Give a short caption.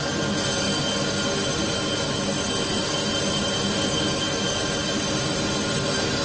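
CNC milling machine cutting an insole blank, its spindle running with the dust extraction on: a constant rushing noise with several steady whining tones held over it.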